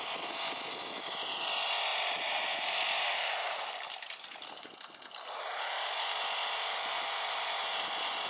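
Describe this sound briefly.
PRC QX-4 mini rock crawler's onboard truck-engine sound, revving up and easing off with the throttle as it crawls over rocks.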